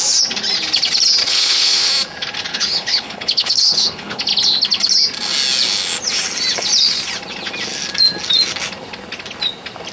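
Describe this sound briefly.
Male weavers chattering and singing at their nests: scattered bursts of rapid, buzzy twittering, several in a row, with quieter gaps between.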